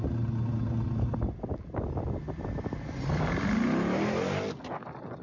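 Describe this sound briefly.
A 1956 Chevrolet 3100 pickup's engine running at a steady pitch.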